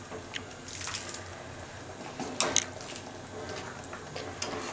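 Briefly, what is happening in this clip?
A steel ladle stirring thick chickpea curry in a steel kadai, scraping and clinking against the pan at irregular intervals, with a few sharper clinks.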